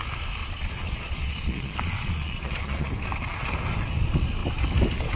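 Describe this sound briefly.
YT Capra enduro mountain bike descending a gravel and dirt trail: wind buffeting the helmet-camera microphone over steady tyre rumble on loose gravel and the rattle and clatter of the bike over rough ground.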